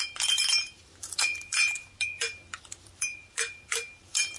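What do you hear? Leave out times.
Wooden toothpicks on gloved fingertips tapping a large glass beer stein, each tick leaving the glass ringing at a high, steady pitch.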